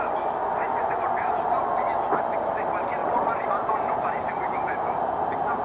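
Steady din of a large crowd, many voices blending together with no single voice standing out.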